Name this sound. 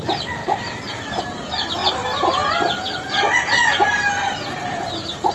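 chicken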